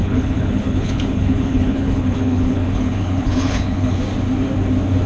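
Steady mechanical drone of a commercial kitchen's exhaust hood fan running, with a few faint clicks and clatters of utensils.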